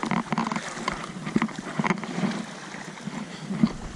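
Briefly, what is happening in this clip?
Water splashing and sloshing in irregular bursts.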